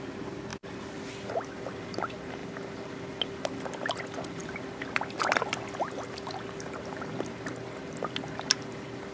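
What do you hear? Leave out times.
Water in a garden koi pond: scattered small plops, drips and bubbling sounds, each a brief rising blip, over a steady faint hum.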